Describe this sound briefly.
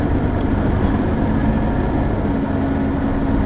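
Mercedes-Benz Citaro facelift city bus standing with its engine idling.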